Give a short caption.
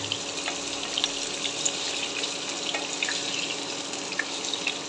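Eggplant pieces shallow-frying in hot oil in a nonstick pan.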